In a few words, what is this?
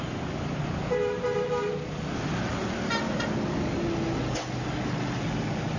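bus horn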